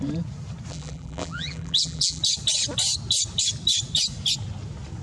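A bird calling: a rising whistle, then a run of about eleven short, high chirps at roughly four a second, stopping near the end.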